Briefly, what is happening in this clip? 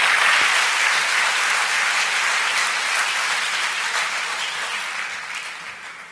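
Audience applauding steadily.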